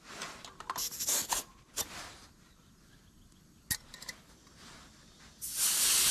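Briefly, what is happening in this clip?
Small clicks and taps of handling at a motorcycle tyre's valve stem.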